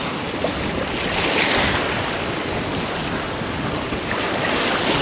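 Wind buffeting the microphone over the rush of the open sea around a drifting boat: a steady noise that swells a little about one and a half seconds in.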